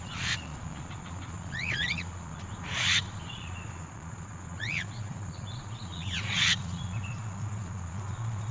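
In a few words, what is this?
myna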